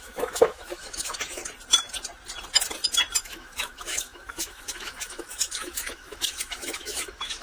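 Close-up eating sounds from a person chewing a kelp-wrapped rice ball: irregular wet clicks and smacks of the mouth.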